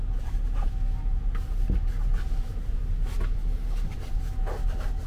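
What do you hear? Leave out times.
Cotton yukata rustling softly as a hand unfolds and smooths it on the bed.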